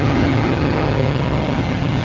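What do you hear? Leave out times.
Land Rover Discovery engine labouring in low gear up a steep loose-rock slope, its revs rising and falling as it climbs.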